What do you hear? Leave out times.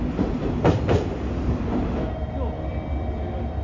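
Subway train rumbling through a station.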